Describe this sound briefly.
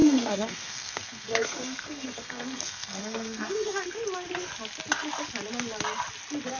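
Chicken pieces frying and sizzling in a black pan over a wood fire, stirred with a metal ladle that clicks and scrapes against the pan many times.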